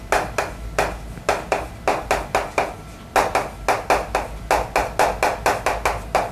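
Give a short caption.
Chalk writing on a chalkboard.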